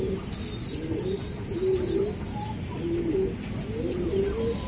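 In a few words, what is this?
chicken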